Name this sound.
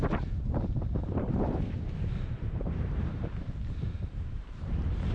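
skis on snow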